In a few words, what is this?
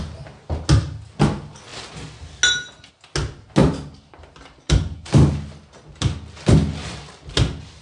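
knee kicker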